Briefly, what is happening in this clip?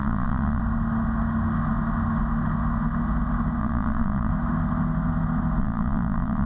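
Ducati 848's 90-degree L-twin engine running steadily at road speed under wind rush.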